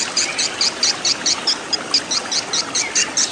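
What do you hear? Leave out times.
Birds chirping over the steady rush of a stream running over rocks. A fast, evenly repeated high chirping goes on throughout, with other shorter calls in between.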